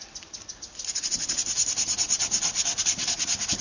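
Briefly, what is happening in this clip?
Hand scrubbing of a kerosene pressure lamp's metal fuel tank, a rapid hissing rub in runs of strokes with short pauses.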